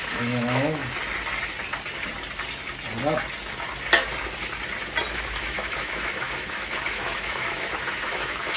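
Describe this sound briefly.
Whole pork leg deep-frying in hot oil in a large aluminium wok: a steady sizzle and bubbling of the oil.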